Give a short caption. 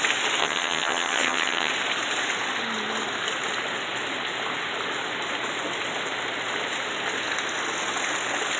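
Rain falling steadily, with scattered sharper drop hits.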